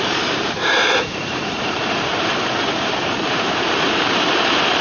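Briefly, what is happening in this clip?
Long, soft breaths blown into a smouldering char-cloth ember inside a jute-rope tinder bundle to coax it into flame.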